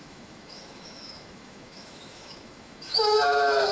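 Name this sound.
dog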